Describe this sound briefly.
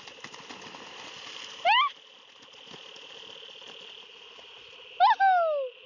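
Loud, high whooping herding calls from a person close by, urging cattle on.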